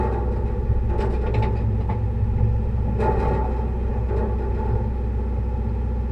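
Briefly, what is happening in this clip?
Fishing boat's engine running with a steady low drone, a few short indistinct sounds passing over it.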